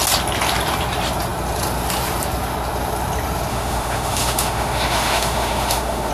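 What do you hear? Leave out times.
Small electric motor of a battery-powered spinning cat toy running steadily, with a handful of sharp taps and ticks.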